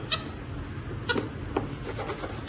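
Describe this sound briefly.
A pen scratching and tapping on a magnetic drawing board as a capuchin monkey draws: scattered, irregular clicks and short scrapes.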